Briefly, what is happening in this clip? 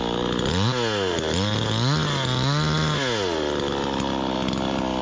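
Two-stroke gasoline chainsaw cutting a log at full throttle, its engine pitch dipping and recovering over and over as the chain loads in the wood.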